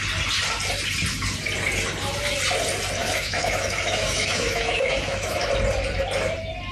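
Water poured in a stream from a jug through the lid opening into a Thermomix TM6 mixing bowl, a faint steady trickle that tails off near the end.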